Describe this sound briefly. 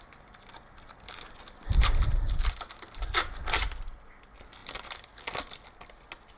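Foil trading-card pack wrapper being torn open and crinkled in several short bursts, with a few dull handling bumps.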